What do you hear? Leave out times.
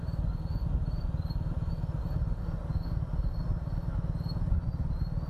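Motorcycle riding along at steady speed, a constant low rumble.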